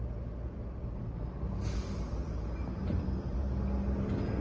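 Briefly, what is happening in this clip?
New Flyer Xcelsior diesel-electric hybrid city buses running and pulling past.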